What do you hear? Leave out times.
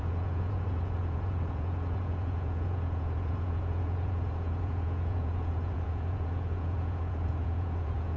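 Inside the cabin of a 1972 Volkswagen Super Beetle cruising steadily on the highway: the air-cooled flat-four engine's steady low drone mixed with road noise.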